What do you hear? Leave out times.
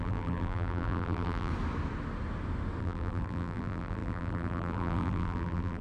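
Street traffic: a steady low rumble of car engines and tyres, with several cars passing.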